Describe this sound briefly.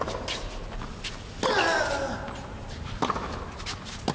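A tennis rally on a hard court.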